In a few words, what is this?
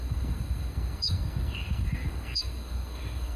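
bird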